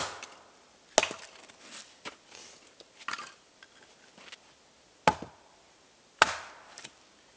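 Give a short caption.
An axe chopping firewood on a block: a dozen or so sharp, unevenly spaced chops.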